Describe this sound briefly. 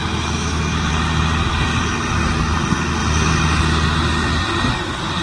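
Farm tractor engine running steadily as the tractor drags a rear-mounted tiller through soft, ploughed soil, heard from across the field: a low, even hum that wavers slightly in pitch now and then.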